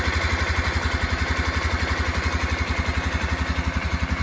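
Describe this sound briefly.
Honda XR150L's air-cooled single-cylinder four-stroke engine, bored out to 222cc with a 27mm carburetor, running steadily at idle on its first start after the rebuild. Its fuel line is not yet connected to the carburetor.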